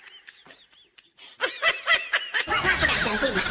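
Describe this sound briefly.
Laughter: a few separate laughs.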